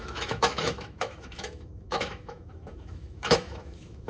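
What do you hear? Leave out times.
Single-serve coffee maker brewing: a steady pump hum and hiss as coffee streams into a glass mug.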